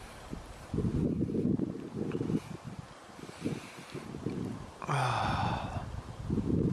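Wind buffeting the microphone in uneven gusts, a low rumble that comes and goes. About five seconds in, a short, unidentified sound with a low falling tone cuts through.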